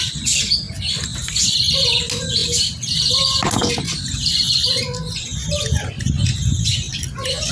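Small birds chirping in the background, with two sharp metallic clinks; the louder a half, about three and a half seconds in, comes as a screwdriver is set down on the concrete floor.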